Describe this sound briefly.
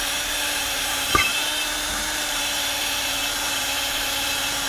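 Electric drill running steadily with an abrasive rust-removal brush, scouring corrosion off a rusty steel car wheel. The motor holds one steady pitch under a rough, scratchy rasp that changes as the brush is pressed and moved over the metal, with a couple of brief knocks.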